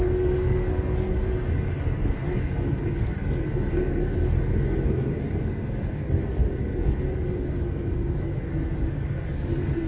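A car driving slowly on a city street, heard from inside: steady low rumble of engine and tyres with a steady engine hum. A brief higher-pitched noise rises near the end.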